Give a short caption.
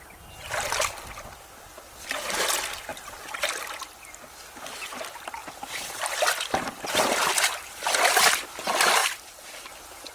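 Shallow river water splashing and sloshing in irregular bursts as a person wades through it in rubber waders.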